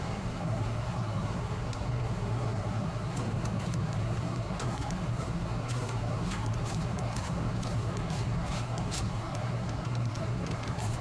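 Steady low mechanical hum, with scattered light clicks and rattles of wiring and parts being handled behind a boat's dash panel.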